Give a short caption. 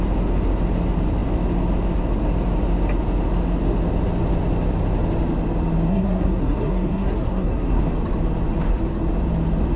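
MAN 4x4 truck's diesel engine running steadily on the road, with constant road and tyre noise and an engine note that shifts a few times.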